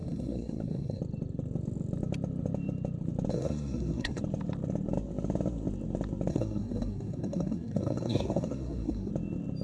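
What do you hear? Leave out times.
Two-stroke motorcycle engine running at low speed on a rough dirt trail, its revs rising and falling, with a few short knocks.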